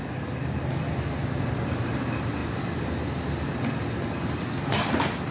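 A steady low mechanical hum, with a short scrape about four and a half seconds in and another near the end as a metal dough scraper cuts dough on the table.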